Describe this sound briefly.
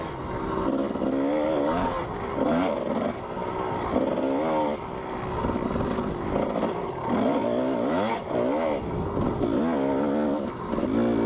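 Kawasaki KDX220 two-stroke dirt bike engine being ridden hard, its pitch rising and falling over and over as the throttle is worked through the whoops.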